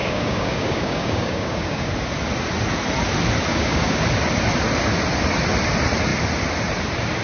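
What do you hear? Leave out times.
Waterfall and the swollen stream below it: a steady rush of falling and fast-running water, with no let-up.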